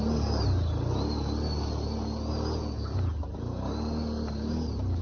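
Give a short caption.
Can-Am 1000 ATV's V-twin engine running under way, its pitch rising and falling with the throttle.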